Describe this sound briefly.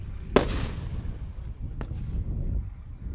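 Consumer aerial fireworks firing shot by shot: a small sharp launch pop.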